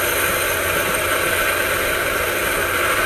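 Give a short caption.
Steady city road traffic: cars, buses and motorcycles running in a busy stream, with a couple of short high beeps.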